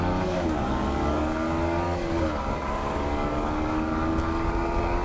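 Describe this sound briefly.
Yamaha MT-15 v2's 155 cc single-cylinder engine accelerating hard through the gears. The pitch climbs in each gear and drops at every upshift.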